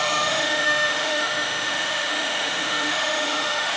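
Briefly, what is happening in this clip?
Air-cooled spindle of a Leapion 1325 CNC router spinning up.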